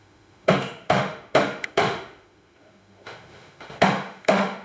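Stainless steel milk jug of foamed milk tapped down on the counter, in two sets of knocks that ring a little: four quick ones about half a second apart, then after a pause a lighter one and two more. The tapping settles the foam and knocks out the large bubbles.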